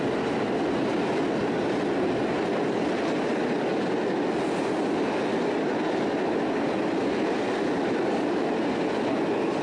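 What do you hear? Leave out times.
NYC subway train moving on the adjacent track of the platform.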